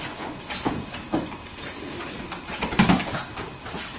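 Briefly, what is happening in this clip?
Five-week-old golden retriever puppies at play.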